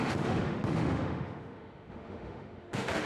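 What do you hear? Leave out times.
Aerial fireworks display.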